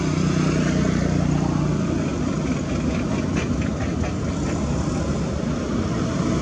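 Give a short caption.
Steady motor vehicle engine noise, running on without a break.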